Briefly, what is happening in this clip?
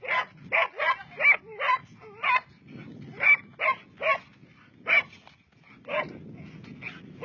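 A dog barking repeatedly at a snake.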